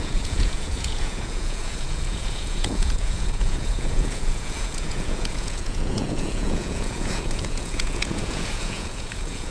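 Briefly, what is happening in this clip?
Wind buffeting the microphone in a steady low rumble, with scattered small pops and crackles from a wood campfire.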